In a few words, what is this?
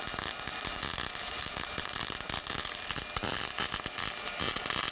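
welder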